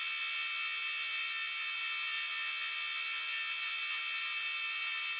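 Diesel injection-pump test bench running a Bosch P7100 inline injection pump at speed, making a steady, high-pitched mechanical whine with many even tones. The pump is feeding calibration fluid to the graduated cylinders for a delivery test.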